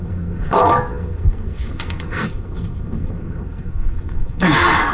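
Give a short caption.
Scattered small metal clicks and knocks as a castle nut and the new tie rod end are handled and worked by hand.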